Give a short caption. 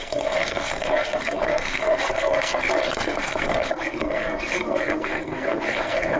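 Metal spoon stirring milk and dry yeast in a plastic mixing bowl, scraping and clicking quickly and continuously against the bowl's bottom and sides.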